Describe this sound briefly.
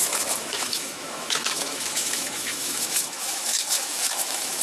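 Thin white protective packaging wrap crinkling and rustling as it is handled and pulled back from the door visors, with many sharp crackles.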